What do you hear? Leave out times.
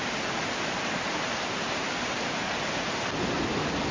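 Waterfall cascades on a mountain stream: white water tumbling over mossy boulders, a steady, loud rush of water.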